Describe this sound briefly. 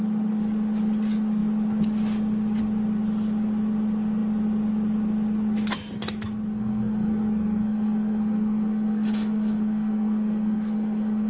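A steady hum with scattered short clicks.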